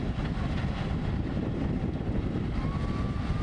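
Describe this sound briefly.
Caterpillar crawler bulldozer's diesel engine running steadily under load as its blade pushes soil and brush, with the clatter of its steel tracks.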